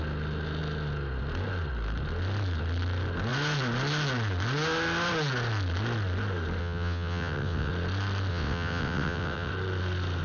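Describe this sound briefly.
26cc two-stroke RC boat engine very close by.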